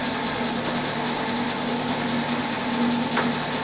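Old HSS drill sharpening machine running steadily, its motor and grinding wheel spinning with a steady hum and hiss, before the grinding feed is engaged. A faint click comes near the end.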